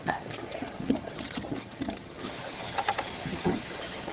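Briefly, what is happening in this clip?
Irregular light clicks and taps from a plastic Slinky Dog toy being pushed and pulled across a wooden desk: its plastic feet tap the desktop and the coil spring rattles.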